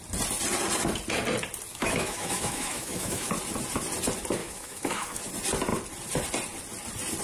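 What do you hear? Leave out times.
Par-boiled rice sizzling in a hot oiled pan as it is stirred with a wooden spatula, with repeated knocks and scrapes of the spatula against the pan.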